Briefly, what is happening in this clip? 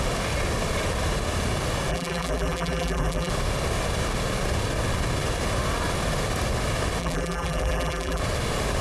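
Steady low background rumble and hiss of the venue's ambience, with faint indistinct voices.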